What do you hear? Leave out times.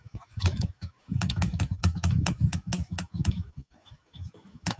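Laptop keyboard typing and clicking: a scatter of quick key presses.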